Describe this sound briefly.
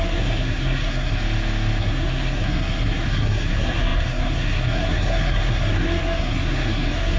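Side-by-side UTV engine running at a steady cruising speed while driving along a dirt trail, heard from inside the open cab. The engine note shifts slightly a few times.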